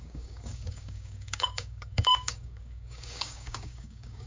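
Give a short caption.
Midland weather alert radio's keypad beeping as its arrow buttons are pressed.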